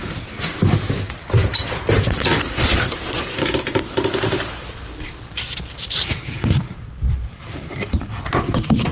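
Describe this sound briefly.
Intermittent handling noises.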